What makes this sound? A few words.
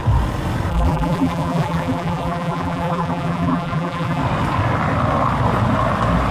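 traffic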